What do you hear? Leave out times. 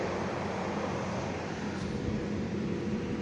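Lawn mower engine running steadily.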